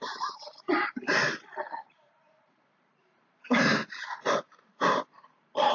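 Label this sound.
human voice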